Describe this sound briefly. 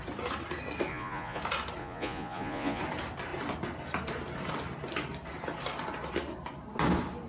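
A wooden stick stirring thick pukis batter in a plastic bucket by hand: soft wet churning with many small taps and clicks.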